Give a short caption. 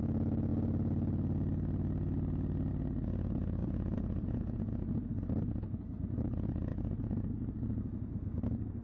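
Triumph Scrambler 1200 XC's 1200 cc parallel-twin engine, raw exhaust and engine sound from the rider's seat, running at low speed.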